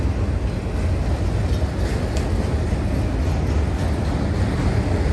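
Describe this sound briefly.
CSX freight train of loaded auto-rack cars rolling past close by.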